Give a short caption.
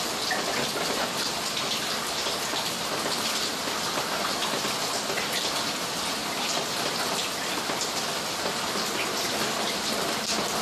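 Steady rain of a storm falling, a continuous hiss with many small drop splashes and taps.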